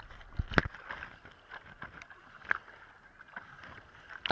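Hands paddling a board through seawater: low sloshing, with short sharp splashes from the strokes about a second in, near the middle and at the end.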